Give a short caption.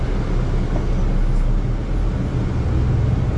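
Interior of a Nova LFS hybrid-electric city bus: it stands with a low hum.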